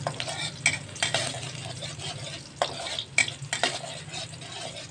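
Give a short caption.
Sliced garlic and shallots sizzling in hot oil in a wok while a metal spatula stirs them, with sharp clicks and scrapes of the spatula against the wok; they are being sautéed until fragrant.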